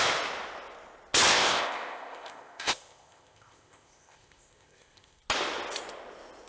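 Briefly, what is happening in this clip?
A shotgun firing about ten loud shots in quick groups separated by pauses, each shot trailing off in a long echo, with a few small sharp clicks between the shots.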